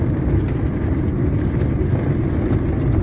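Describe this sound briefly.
Steady low rumble of a car driving on the road, the engine and tyre noise heard from inside the cabin.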